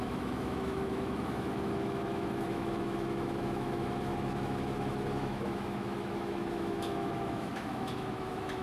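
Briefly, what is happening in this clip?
Mercedes-Benz Citaro G bus under way, its ZF Ecomat 6HP automatic gearbox whining loudly in fifth and sixth gear over the OM457 diesel engine. The several whine tones slowly rise and fall with road speed.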